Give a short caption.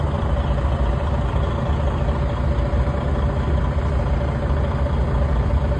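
Semi-truck diesel engine idling steadily, a low even drone.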